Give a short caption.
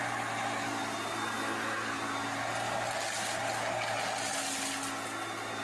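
Hoover Concept upright vacuum cleaner running steadily with a constant motor hum.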